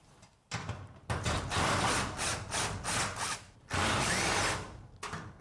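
Cordless drill running in reverse to back bolts out of a garage door, in several runs of one to three seconds after a brief pause.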